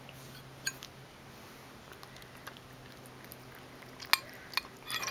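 A cat licking and chewing macaroni and cheese from a spoon and bowl, with a few sharp little clicks, one about half a second in and several near the end.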